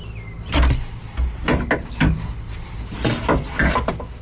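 Hand working at the AC compressor's electrical connector and its plastic safety clip: about ten sharp clicks and knocks in two clusters, over a steady low hum.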